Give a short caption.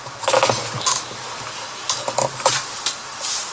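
Scattered clicks and taps of a Samsung R710 laptop's plastic case being handled: the lid opened, the machine set down and its keys and buttons pressed to switch it on.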